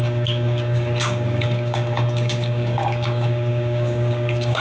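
Soft squishy handling sounds and a few scattered light clicks as food is picked at by hand and with a plastic spoon, over a steady low hum.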